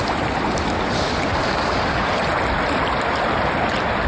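River water flowing steadily, an even hiss without breaks.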